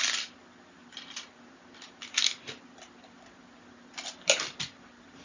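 A small metal tin of plastic quilting clips being handled and opened: a series of short clicks and clatters as the lid is worked off and the clips rattle inside.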